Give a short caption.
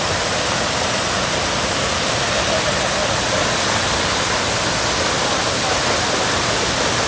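Waterfall: a tall, narrow fall of water splashing onto rocks, a steady, even rush.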